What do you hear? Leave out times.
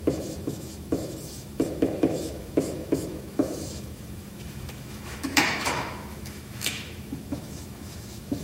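Dry-erase marker writing words on a whiteboard.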